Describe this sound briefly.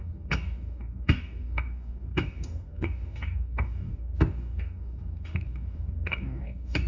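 Wooden rolling pin with handles clacking sharply as it is rolled back and forth over pie-crust dough on a floured countertop.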